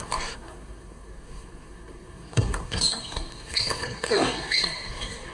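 Table tennis rally: a celluloid-type ball struck back and forth by rackets and bouncing on the table, heard as a run of about seven sharp, ringing clicks beginning about two seconds in, with a short falling squeak in the middle of the run.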